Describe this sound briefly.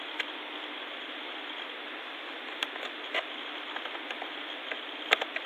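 Scattered sharp clicks of a computer keyboard and mouse as a spreadsheet formula is typed and a cell range selected.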